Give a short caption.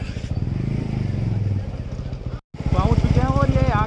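Motorcycle engine running while riding, with a steady, even firing pulse.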